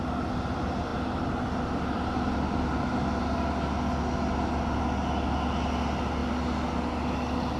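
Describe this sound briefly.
Jet engines running on an airport apron.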